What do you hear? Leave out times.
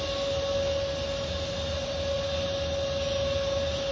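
Automatic tunnel car wash machinery heard from inside the car.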